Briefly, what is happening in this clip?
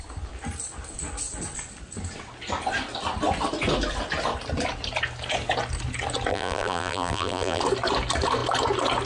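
A White Swiss Shepherd puppy lapping water from a stainless steel bowl.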